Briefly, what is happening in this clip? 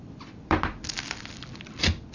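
Clear bingsu slime packed with crunchy bingsu beads being stretched, squeezed and poked by hand: dense crunchy crackling with sharp clicks and pops.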